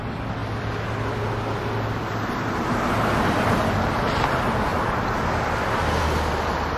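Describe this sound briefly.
Street traffic ambience that fades in from silence: engines run steadily while vehicles pass in several swells.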